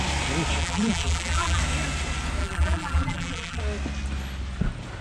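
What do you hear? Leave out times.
IMT 539 tractor's diesel engine idling steadily.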